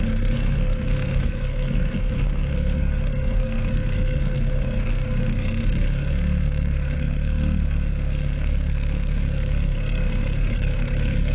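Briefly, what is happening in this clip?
Honda 500 FA ATV's single-cylinder engine running steadily while pulling a spring-tine cultivator through the soil, with a steady high whine over the engine's low rumble.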